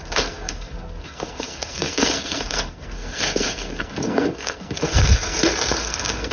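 Clear plastic shrink wrap being peeled off a laptop box, crackling irregularly with a few sharp snaps.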